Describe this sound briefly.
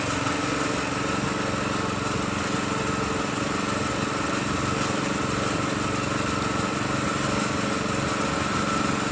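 Wheel Horse garden tractor's small engine running steadily as the tractor drives over grass.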